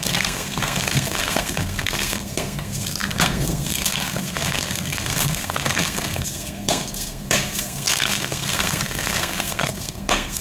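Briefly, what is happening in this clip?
Hands crushing and crumbling blue reformed gym chalk chunks in loose powder: a soft dusty crunching, broken by irregular sharp crackles as pieces snap.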